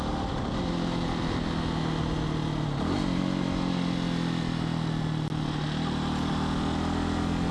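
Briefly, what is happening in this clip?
Hawk X 250 dual-sport motorcycle's single-cylinder engine running while riding.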